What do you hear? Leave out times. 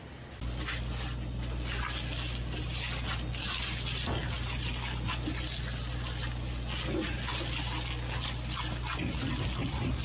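A mashed potato and vegetable sandwich filling being stirred with a paddle, with wet crackling over a steady low hum.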